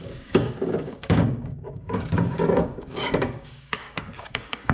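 Rack-and-pinion steering rack being worked out from under the car: metal parts scraping and knocking against the chassis, then several sharp clunks toward the end as it is set down on the concrete floor.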